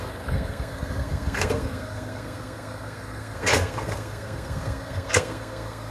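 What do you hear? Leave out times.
Komatsu hydraulic excavator's diesel engine running steadily while it digs.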